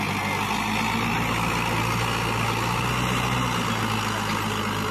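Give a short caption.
Mahindra 475 DI XP Plus tractor's four-cylinder diesel engine running steadily under heavy load, straining to pull a sand-laden trailer out of soft sand.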